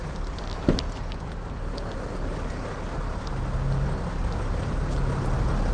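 Mercedes-Benz Sprinter van's driver door latch clicking open about half a second in, over a steady background of vehicle and traffic noise. A low steady hum joins from about two-thirds of the way through.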